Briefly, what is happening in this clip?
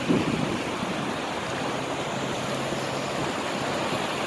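Floodwater surging and splashing over the curb and sidewalk, a wave pushed up by cars driving through deep street flooding.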